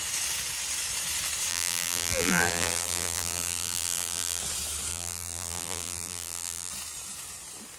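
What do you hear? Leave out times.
Chicken sizzling on a wire grill over an open wood-stove firebox, a steady frying hiss with a few brief squeals and pops from the cooking meat and fire.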